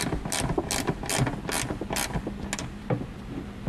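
Ratcheting wrench clicking in quick, even strokes, about two and a half a second, as it tightens a bolt. The strokes stop about two seconds in, followed by a few single clicks.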